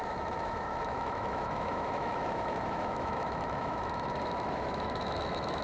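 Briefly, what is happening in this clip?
Go-kart engine heard from on board, running continuously through a lap over a steady rushing noise. Its pitch rises and eases slightly as it goes through the corners and onto the straight.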